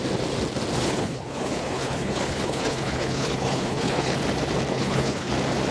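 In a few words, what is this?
outboard motor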